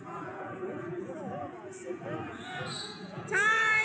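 Voices calling out in a large echoing gym over background chatter, with one loud, high-pitched shout near the end.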